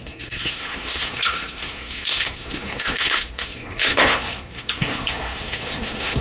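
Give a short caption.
Sweet wrappers crinkling and tearing in someone's fingers: a string of irregular sharp crackles.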